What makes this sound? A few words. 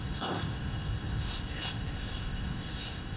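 spoon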